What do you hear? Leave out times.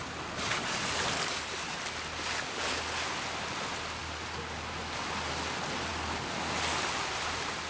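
Rushing water and wind from a boat's bow wave, with a steady low engine hum beneath.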